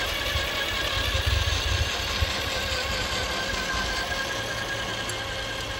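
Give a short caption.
Radio-controlled 8x8 Mercedes-Benz Actros tipper truck's drive whining as it moves.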